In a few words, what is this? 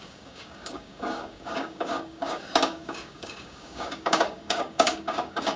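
metal clinking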